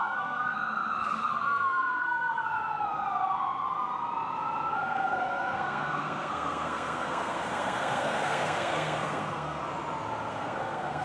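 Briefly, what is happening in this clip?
Fire truck sirens wailing, two of them rising and falling out of step.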